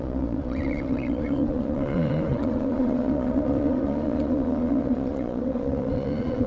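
A steady mechanical hum holding two constant pitches, with a few faint brief higher sounds over it.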